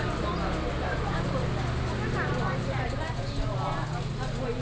Walking through the traditional market, Small alley
21 July 2015, 08:38